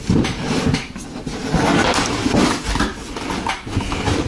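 Cardboard shoebox being handled: scattered knocks and rubbing of hands and fingers on the box, the loudest knock about two seconds in.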